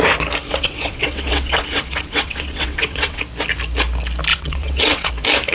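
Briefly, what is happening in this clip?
A person eating spicy seafood noodles with chopsticks.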